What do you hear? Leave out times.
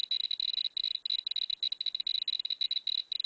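Terra-P dosimeter's beeper chirping very rapidly at a high, steady pitch, so fast that the chirps nearly run together. It is counting radiation from a thorium- and uranium-bearing ekanite gemstone held against its exposed Geiger–Müller tube, at a dose rate of about 11 microsieverts per hour.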